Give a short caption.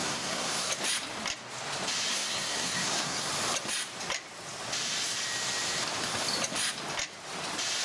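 Automatic box labelling machine and conveyor running.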